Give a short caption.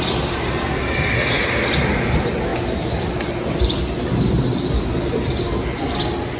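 Small birds chirping again and again in short, falling high calls over a steady low background noise.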